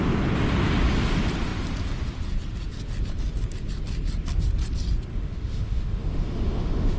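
Wind rumbling on the microphone, with a run of quick, crisp clicks from about two to five and a half seconds in as a knife cuts a fillet from a West Australian salmon.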